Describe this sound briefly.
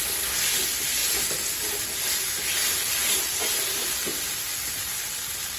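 Tomato paste sizzling in hot oil in a steel pan while it is roasted, with a wooden spoon stirring and scraping it around the pan in repeated strokes.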